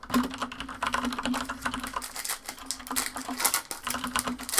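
Trading-card pack wrapper being torn open and peeled back by hand: a dense run of crisp crackles and crinkles.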